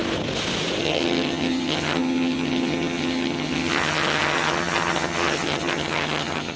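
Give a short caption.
Motocross bike engine revving up and down as the rider accelerates, shifts and rolls off through the track's turns and jumps, over a steady rushing noise.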